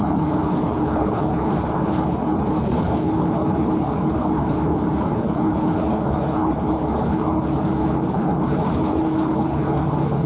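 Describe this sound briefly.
Dennis Dart single-deck bus on the move, heard from inside the saloon: engine and drivetrain running steadily with a steady hum, over tyre and road noise. Light rattles of the interior fittings come and go.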